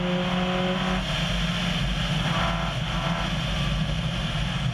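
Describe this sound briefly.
Subaru rally car's flat-four engine heard from inside the cabin, pulling hard on a gravel road, its pitch climbing under acceleration and dropping sharply at each upshift several times. Under it runs the steady hiss and rattle of gravel under the tyres.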